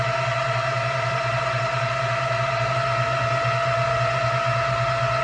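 Supermicro SYS-E300-8D server's cooling fans running at full speed during boot, a steady high whine with a low hum under it. About six seconds in the fans spin down, their pitch falling and the level dropping, as the BIOS finishes booting and the fans settle to idle speed.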